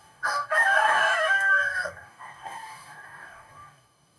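A rooster crowing once. The crow starts about half a second in and lasts about a second and a half.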